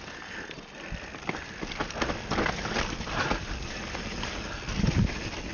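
Mountain bike riding down a dirt trail: tyres rolling over ground and rocks, with many small rattling clicks from the bike and a heavier thump about five seconds in.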